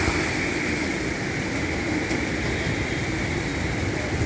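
The Yamuna in flood: fast, swollen water rushing past, a steady noise with a low rumble underneath.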